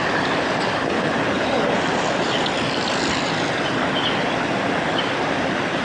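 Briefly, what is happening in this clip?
Steady outdoor riverbank background noise, a mix of flowing water and distant hum.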